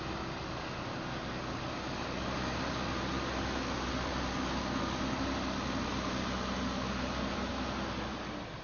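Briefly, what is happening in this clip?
JCB 3DX backhoe loader's diesel engine running as the machine works, growing louder as it comes near.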